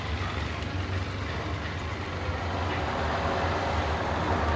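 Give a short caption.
Motorcycle engine idling steadily, slowly getting a little louder.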